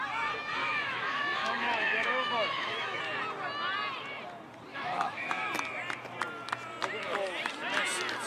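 Several voices shouting over one another as rugby players contest a ruck. About halfway through comes a short, steady referee's whistle blast, followed by more scattered shouts.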